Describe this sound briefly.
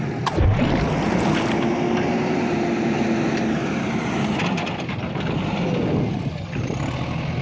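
Heavy truck engine sounds in a string of short pieces that change abruptly several times.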